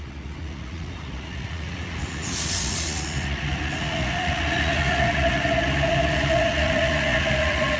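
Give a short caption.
Sydney Trains Oscar (H-set) double-deck electric train pulling into the platform and slowing, its rumble growing louder.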